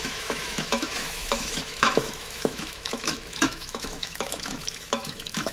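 Vegetables and flour sizzling in the hot stainless steel inner pot of an Instant Pot on sauté as chicken broth is poured in. A wooden spoon stirs through it, knocking against the pot again and again.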